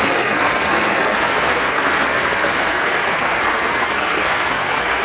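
Tennis crowd applauding a won point: a dense, steady patter of clapping in an indoor arena.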